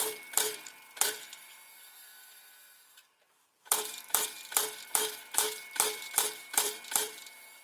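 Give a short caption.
Treadle hammer striking a handled cold chisel set on a square steel bar, cutting the cold layout lines for the splits.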